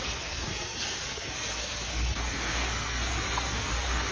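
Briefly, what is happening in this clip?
Steady splashing of water from a tiered outdoor fountain, with wind rumbling on the microphone.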